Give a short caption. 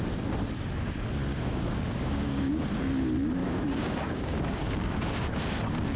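Motocross bike engine heard close up from the rider's helmet camera, its revs rising and falling again and again as the throttle is opened and backed off through the turns.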